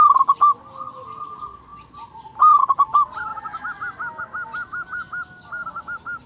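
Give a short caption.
Zebra dove (perkutut) singing.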